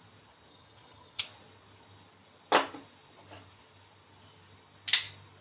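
Spring-loaded push-button folding knife blades snapping into place: three sharp metallic clicks, the first about a second in, the last a little past five seconds.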